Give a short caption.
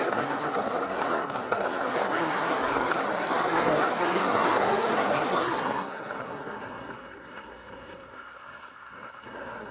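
Wind rushing over the microphone of a camera on a mountain bike riding down a snowy track.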